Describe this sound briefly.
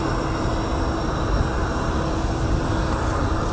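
Steady whine of jet aircraft engines running, several high unchanging tones over a continuous rushing noise, with a crowd's voices chattering underneath.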